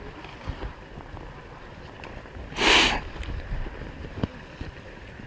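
Skis and poles shuffling and crunching through deep snow, with a few faint clicks, and one loud, short hiss about halfway through.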